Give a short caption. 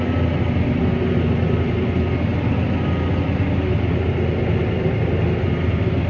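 Claas Arion 650 tractor's six-cylinder diesel engine running steadily under load, heard from inside the cab as it rolls the silage clamp, its pitch wavering slightly.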